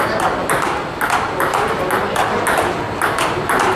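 Table tennis rally: a plastic ball clicking off rubber-faced bats and bouncing on the table in quick alternation, about four sharp clicks a second, from a forehand topspin drill on the diagonal.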